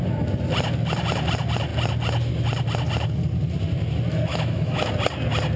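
Airsoft gunfire: rapid rattling strings of sharp cracks from about a second in until past three seconds, and a few more near the end, over a steady low hum.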